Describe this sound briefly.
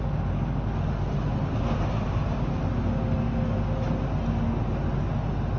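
Volvo tracked excavator's diesel engine running steadily under load as it works a demolition grab.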